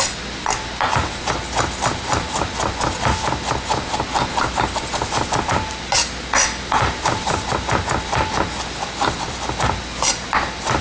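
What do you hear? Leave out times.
Chef's knife chopping fresh parsley and oregano on a wooden cutting board.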